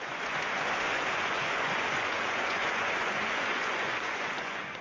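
Audience applauding: a dense patter of clapping that rises quickly from silence, holds, then dies away near the end.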